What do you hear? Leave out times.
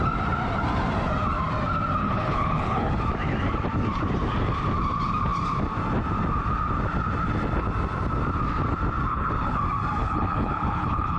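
Electric go-kart motor whining steadily at a high pitch that wavers slightly as the kart speeds up and slows through the corners, over the rumble of the kart and its tyres sliding on the track.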